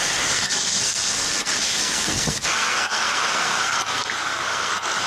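Heavy rain falling on standing floodwater, a steady hiss. A short loud thump comes about two seconds in, and just after it the sound changes to a brighter, thinner rushing of water, fitting vehicles wading through the flooded street.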